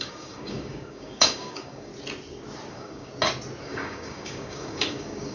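Fingers working rice on a stainless-steel plate while eating by hand, with a few sharp clicks of hand or fingers against the steel, the loudest about a second in and another about three seconds in.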